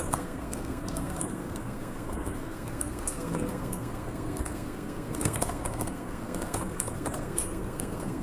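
Typing on a computer keyboard: scattered, irregular key clicks, a little denser about halfway through.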